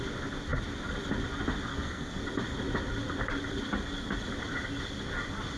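Steam-hauled passenger coach running along the track: a steady rolling rumble with irregular sharp clicks and knocks from the wheels and coach, the loudest about half a second in and about two and a half seconds in.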